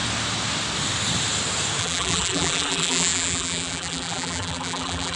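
Steady noise of road traffic passing on a busy road, mixed with wind buffeting the microphone.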